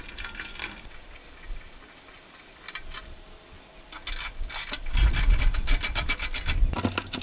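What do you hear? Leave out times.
A wing guard panel being worked loose and pulled off the underside of an ARB bull bar by hand. There is rubbing and bumping.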